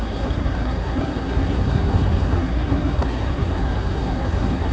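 A van's engine idling with a steady low rumble, heard from inside the cab while the van stands at a traffic light.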